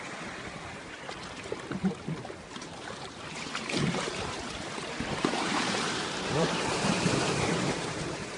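Sea water washing and splashing against shoreline rocks, a steady rush that swells louder in the second half and eases near the end.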